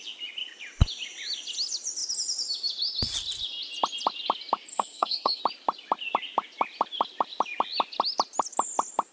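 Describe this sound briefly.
Birds chirping and singing throughout, with a few sharp knocks as small pebbles are set down.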